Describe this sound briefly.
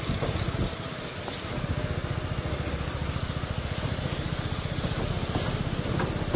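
JCB 3DX backhoe loader's diesel engine running as the machine drives along a road.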